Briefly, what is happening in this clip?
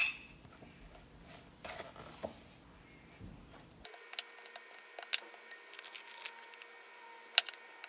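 A white spatula scraping and tapping against a stainless steel mixing bowl as flour is stirred into dough, with many irregular sharp clinks.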